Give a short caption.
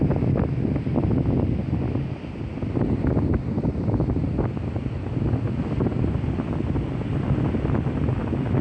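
Ocean surf breaking and washing up a sandy beach, in a steady rushing wash, with wind buffeting the microphone.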